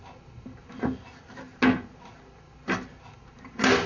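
Clear plastic air-deflector shield being fitted into a Power Mac G5's case. About four short plastic clicks and knocks come roughly a second apart, the loudest near the end as it seats.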